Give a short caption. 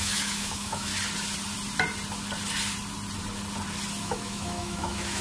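A wooden spoon stirring potatoes, peas and tomatoes through hot spiced oil in a metal pot, the sizzle swelling in surges with the strokes, with a few light knocks of the spoon against the pot.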